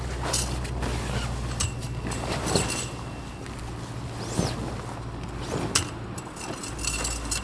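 Footsteps with scattered light knocks and metallic clinks, a couple of them ringing briefly, over a steady low hum, as a tent is pitched.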